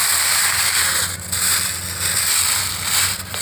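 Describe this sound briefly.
Plastic bag rustling and crinkling as a small caught fish is dropped into it, over a faint steady low hum.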